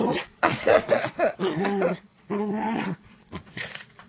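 Puppy play-growling in several pitched, bending bursts over about three seconds, with a shorter one near the end, while mouthing a person's hand.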